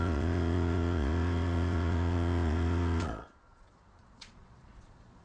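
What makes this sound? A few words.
hum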